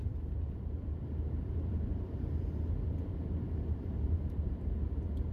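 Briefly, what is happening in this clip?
A truck being driven, with a steady low rumble of engine and road noise.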